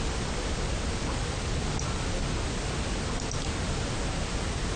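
A few faint computer mouse clicks over low steady hiss: one about two seconds in, a quick run of three about a second and a half later, and two more near the end.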